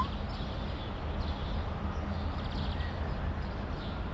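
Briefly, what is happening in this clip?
Open-air ambience.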